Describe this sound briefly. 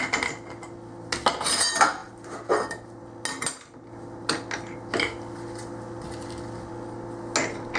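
Irregular metallic clicks and clinks as a diamond cutoff disc and its flange nut are fitted onto an angle grinder by hand, over a steady low hum.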